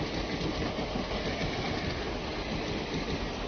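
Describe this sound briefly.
Twin ALCO diesel locomotives passing with a train.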